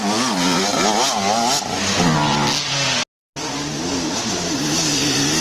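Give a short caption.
Enduro motorcycle engine revving hard and unevenly, its pitch rising and falling over and over as the throttle is worked.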